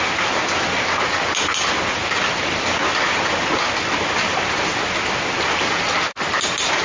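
Metal spoon clinking against a cooking pot while stirring, a couple of sharp taps about one and a half seconds in and again near the end, over a steady hiss.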